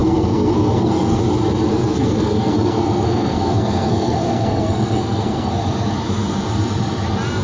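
Steady low engine rumble with a faint murmur of voices behind it.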